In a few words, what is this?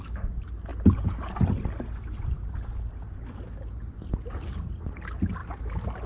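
canoe paddling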